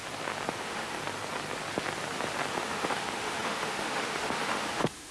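Crackling hiss of an old optical film soundtrack, dotted with small clicks, ending in a sharp pop about four and a half seconds in, after which only a steady, quieter hiss remains.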